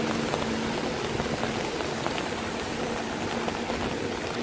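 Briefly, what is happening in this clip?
Heavy rain falling on a flooded street.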